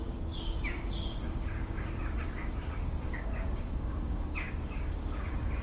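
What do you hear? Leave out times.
Birds calling.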